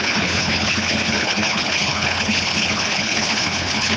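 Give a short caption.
Rice combine harvester running steadily at close range: a loud, even drone of its engine and harvesting machinery as it cuts and threshes rice.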